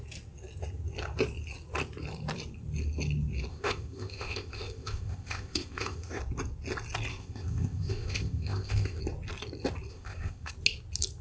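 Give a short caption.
Close-up chewing and crunching of crispy fried chicken, an irregular run of crunches and wet mouth clicks.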